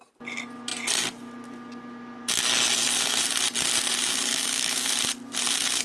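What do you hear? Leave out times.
Hand hammer striking hot steel on an anvil.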